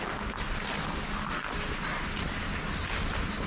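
Footsteps crunching on a gravel path at an even walking pace, about one step every two-thirds of a second.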